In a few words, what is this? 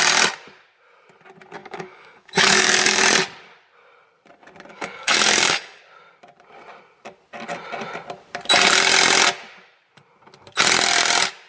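impact driver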